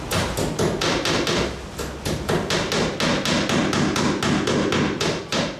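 Hammer striking with quick, evenly spaced blows, about four a second.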